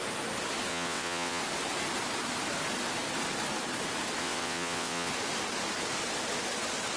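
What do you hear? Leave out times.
Waterfall pouring down a narrow rock gorge close by: a loud, steady rush of falling and splashing water.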